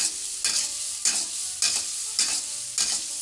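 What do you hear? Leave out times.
Minced garlic and ginger sizzle in hot oil in a metal wok.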